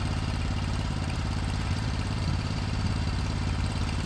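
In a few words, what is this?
engine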